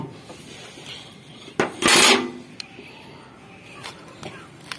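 Metal-on-metal clinks and clatter from hand tools being handled at the AC's service valves: a few light clicks and one louder clatter about two seconds in.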